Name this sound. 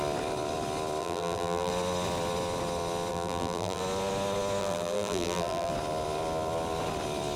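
dirt bike engine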